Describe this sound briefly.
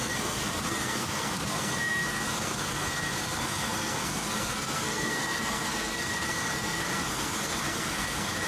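Plastics compounding machinery running: a Banbury mixer line feeding a twin screw force feeder and single screw extruder, giving a steady machine drone with a thin high whine.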